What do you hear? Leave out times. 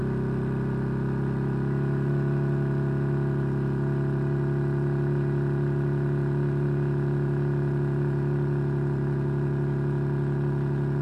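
BMW G80 M3's S58 twin-turbo inline-six idling steadily.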